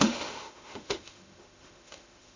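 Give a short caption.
Acrylic quilting ruler and fabric block handled on a cutting mat while a block is squared up.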